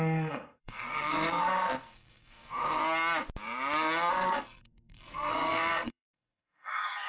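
Domestic cattle mooing: about five long, drawn-out moos in a row, the recording cutting in and out abruptly between them. A short gap follows about six seconds in, then a different, rougher sound starts near the end.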